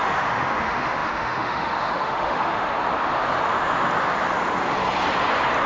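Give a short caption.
Road traffic noise: a steady hum of tyres and engines, with passing cars swelling up and fading away several times.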